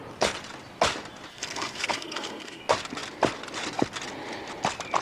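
Hand hatchet chopping down through a whole roast chicken onto a foil-covered log: about five sharp blows, splitting the bird through the breastbone.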